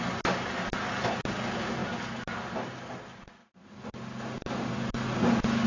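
Crop chopper trolley for pepper plants running: a steady machine hum over a noisy rush, with small knocks and clicks throughout. It fades out briefly in the middle and comes back.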